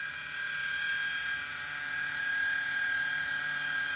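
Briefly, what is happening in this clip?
Small DC gear motor of a vending-machine belt conveyor running.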